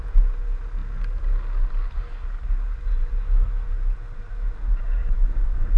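Wind buffeting an action camera's microphone, a gusty low rumble that rises and falls, with a faint hiss of skis sliding on groomed snow and a few small clicks.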